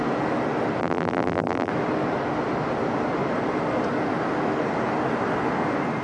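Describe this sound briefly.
Steady machinery noise of an airfield flight line, changing in level at a couple of cuts.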